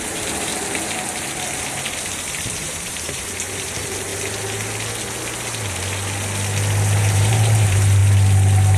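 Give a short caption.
Water trickling and dripping at a frozen waterfall, an even patter and hiss.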